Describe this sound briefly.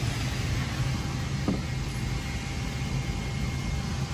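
Steady low machinery drone, with a few light metallic clinks from a wrench and the oxygen bottle's fittings being handled.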